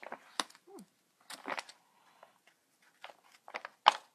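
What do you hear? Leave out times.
Pages of a 1966 Whitman dot-to-dot book being turned by hand: a string of short, irregular paper rustles and flicks, with a few sharper snaps.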